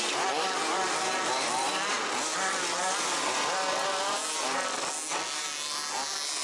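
Several 1/5-scale RC buggies' small two-stroke petrol engines racing, their pitch rising and falling as the drivers go on and off the throttle.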